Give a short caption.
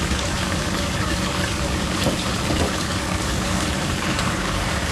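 Chicken hamonado with pineapple sauce bubbling steadily in an uncovered pan, the sauce reducing and thickening.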